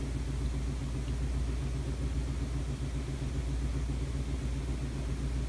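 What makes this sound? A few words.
hum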